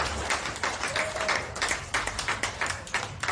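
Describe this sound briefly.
Audience applauding, with many separate, overlapping hand claps.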